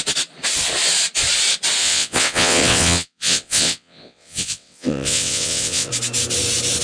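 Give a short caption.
Irregular scuffing and rubbing noises in short bursts with gaps.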